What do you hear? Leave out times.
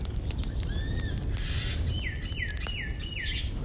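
Wood fire crackling in a brick stove under a griddle, with scattered sharp pops over a low steady rumble.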